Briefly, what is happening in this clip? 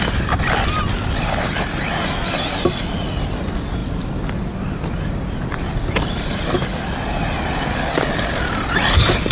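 Small electric RC car's motor whining up and down with the throttle, over a steady noise of its tyres on asphalt. Several sharp knocks and clatters as it bumps and tumbles.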